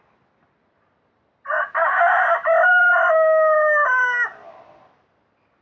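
Desi rooster crowing once: one loud call of about three seconds that ends in a short falling note.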